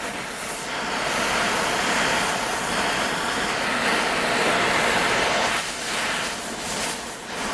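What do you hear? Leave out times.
Gas welding torch flame hissing steadily as it heats a steel tube on a bracket.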